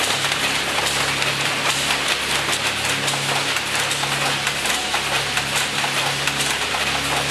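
Picanol weaving looms running in a mill: a dense, rapid mechanical clatter, steady throughout, over a low hum.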